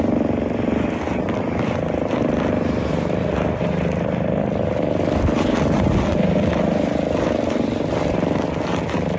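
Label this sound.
drone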